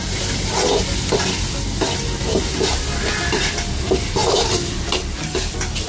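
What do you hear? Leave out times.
Onion-tomato masala with ground spices frying and sizzling in a pan, stirred with irregular scraping strokes against the pan.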